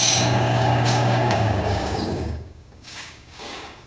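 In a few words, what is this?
wood lathe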